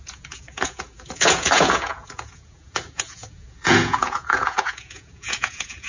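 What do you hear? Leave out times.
Foil wrapper of a Chupa Chups chocolate surprise ball crinkling and tearing as it is peeled off.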